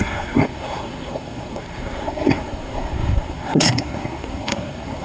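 A few light knocks and clatters of a landed fish and gear being handled on a small boat's deck, the loudest about three and a half seconds in, over a faint steady background.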